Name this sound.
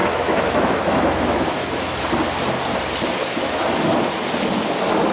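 thunderstorm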